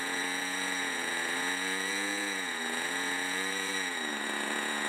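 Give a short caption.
HP 20 two-stroke glow engine swinging a 9x5 prop on a test stand, running at low throttle with an unsteady, wavering speed.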